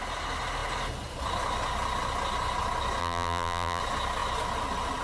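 Heavy vehicle engine running with a steady high whine over a low rumble. It fades in at the start and out at the end, with a brief break about a second in.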